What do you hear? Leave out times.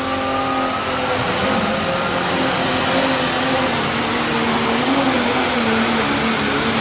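Turbocharged diesel engine of a Light Pro Stock pulling tractor running at full throttle under load as it drags the weight sled.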